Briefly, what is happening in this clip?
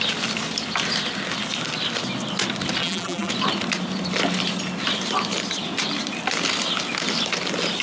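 Hands crushing and squeezing lumps of dried blue powder crumble, a steady crunchy crackling with many sharp little cracks as the lumps break, and powder sifting back down between the fingers.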